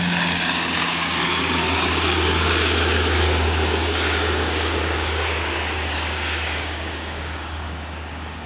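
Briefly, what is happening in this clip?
Twin-turboprop regional airliner passing close on its landing approach, gear down.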